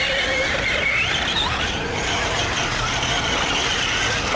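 Electric RC short-course truck's motor and gears whining as it drives over dirt, the pitch wavering and gliding up about one and a half seconds in, over a steady rush of tyres and wind.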